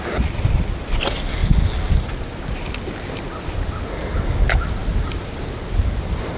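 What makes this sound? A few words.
splash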